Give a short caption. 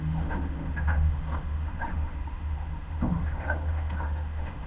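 Steady low rumble of a flooded river's current at the water's edge, with scattered irregular light clicks and ticks.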